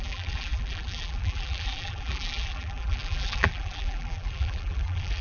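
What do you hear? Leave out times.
Small waves lapping against a plastic kayak hull in soft, irregular splashes over a low wind rumble on the microphone.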